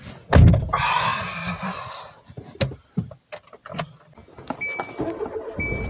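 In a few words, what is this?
car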